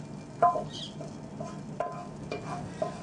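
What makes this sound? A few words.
frying pan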